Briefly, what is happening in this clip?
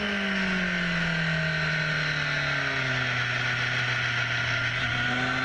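Motorcycle engine under way, its pitch rising and falling again and again as the rider opens and closes the throttle through the bends, over a steady rush of wind.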